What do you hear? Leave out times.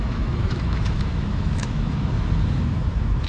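Cats crunching dry kibble, short crisp crunches coming in clusters, over a steady low rumble.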